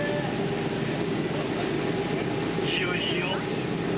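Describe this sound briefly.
Transit Steamer Line tour boat under way: a steady engine hum with water wash.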